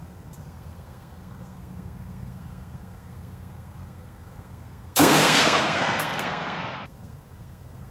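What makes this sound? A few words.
rifle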